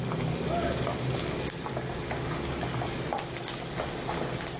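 Chopped onions and green chillies frying in oil in a wok, with a steady sizzle, while a spatula stirs them and clicks against the pan a few times. The chillies are being sautéed until soft.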